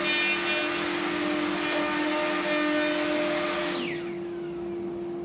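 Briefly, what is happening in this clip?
Handheld plunge router running and cutting a groove in wood, with a dust-extraction vacuum running alongside.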